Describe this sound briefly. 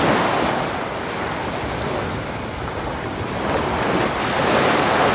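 Sea waves washing onto a beach.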